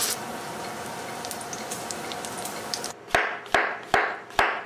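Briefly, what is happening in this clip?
A run of kitchen sounds: sharp taps of an egg and utensils against a ceramic bowl and dishes.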